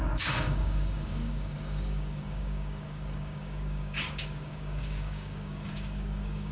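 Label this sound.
locomotive equipment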